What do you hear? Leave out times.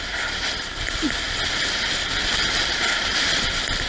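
Bicycle rolling along a paved lane: steady tyre hiss on the asphalt with a low rumble of wind buffeting the microphone, and a few sharp clicks.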